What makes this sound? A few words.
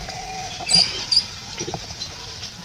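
animal calls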